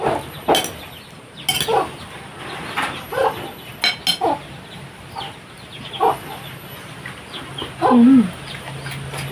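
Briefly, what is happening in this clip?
Chickens clucking, a run of short, sharp clucks.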